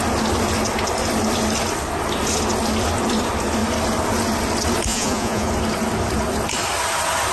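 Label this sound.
running water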